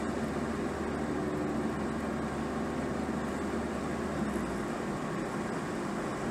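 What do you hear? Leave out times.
Car driving at steady speed, heard from inside the cabin: engine and tyre noise as an even hum.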